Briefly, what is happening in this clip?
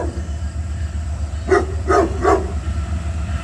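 GE ES44AC diesel locomotive with a V12 engine approaching, its low engine drone growing steadily louder.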